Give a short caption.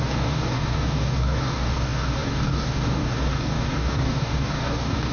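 Car engine idling, heard from inside the cabin as a steady low hum while stopped at a light.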